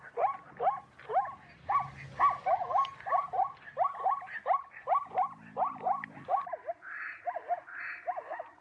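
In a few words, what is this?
zebra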